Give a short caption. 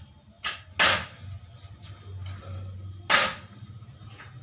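Cats hissing and spitting in short, sharp bursts during a scuffle between an adult cat and a kitten.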